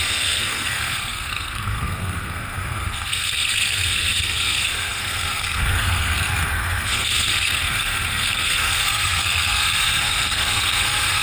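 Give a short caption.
Wind rushing over a camera microphone during a parachute descent.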